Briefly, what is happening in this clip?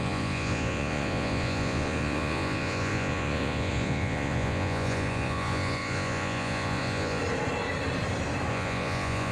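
Double-stack intermodal freight cars rolling past at speed: a steady, loud rumble of steel wheels on rail, with thin wavering squeal tones from the wheels over it.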